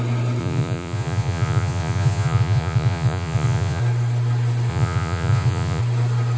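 Steady low hum of a metal lathe's electric motor running.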